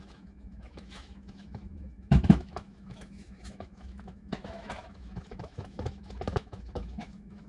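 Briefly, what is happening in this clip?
Wire whisk tapping and scraping against a plastic container as eggs and batter are beaten by hand, in quick irregular clicks.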